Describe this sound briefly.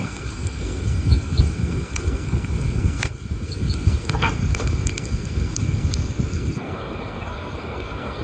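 Scattered metal clinks and knocks of a wire grill grate and a steel kettle being handled on a folding camp fire pit.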